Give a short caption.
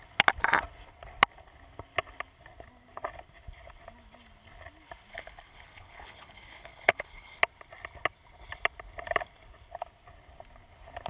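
Water splashing and lapping in the shallows as a plastic sit-on-top kayak is launched off a sandy beach, with frequent sharp, irregular splashes and knocks over a steady wash.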